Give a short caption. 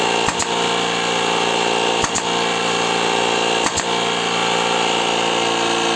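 Parkside cordless battery compressor running steadily, pumping up toward its 6-bar set pressure.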